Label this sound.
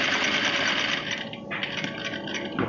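sewing machine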